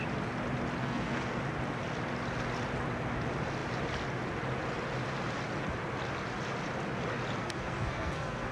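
Steady wind noise on the open deck of a cruise liner, buffeting the microphone. A low steady hum underneath fades out about three and a half seconds in.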